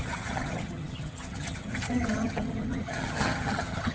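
Water splashing and sloshing as a tiger paws at and wades into a shallow concrete pool with floating ice. Faint voices talk quietly underneath.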